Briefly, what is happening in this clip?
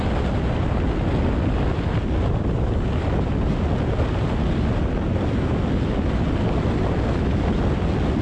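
Steady rumble and rushing road noise of a car driving on wet roads, even throughout with no breaks or distinct events.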